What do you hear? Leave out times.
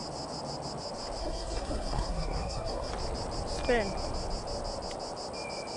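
Insects calling in a steady, high, fast-pulsing trill.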